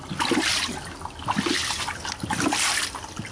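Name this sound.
water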